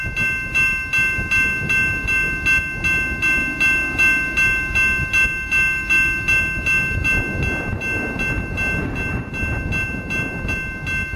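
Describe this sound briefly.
BNSF diesel freight locomotives rumbling as the train approaches.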